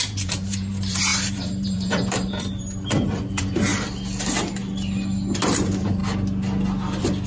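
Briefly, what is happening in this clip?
Tape being torn off the roll and laid and pressed onto the inner wheel house sheet metal to make a patch template: scattered light taps and rustles.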